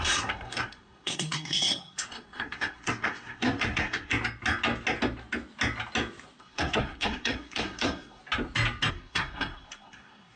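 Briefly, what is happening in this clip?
Socket ratchet wrench clicking in quick runs, turning the nuts onto the bolts of a bike-rack mounting plate.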